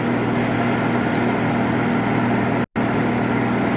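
Steady machine hum with a faint high whine, such as laser-cutter exhaust fans or pumps make, cutting out completely for an instant just before three seconds in.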